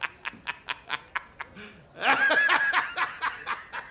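A man laughing heartily in quick rhythmic bursts, about five or six a second. It eases off briefly, then swells into a louder, higher laugh about two seconds in.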